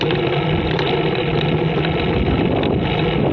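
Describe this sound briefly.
Scorpion trike's engine running steadily at an even cruising speed.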